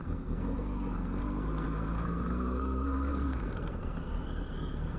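The 599 cc inline-four engine of a 2008 Kawasaki ZX6R sport bike running at low revs under light throttle. The engine note drops away about three and a half seconds in, and a faint rising whine follows near the end.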